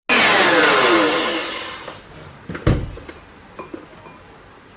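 Electric hand mixer's motor whirring and falling in pitch as it winds down, fading away over about two seconds. A single sharp knock follows about halfway through, then a few faint clicks.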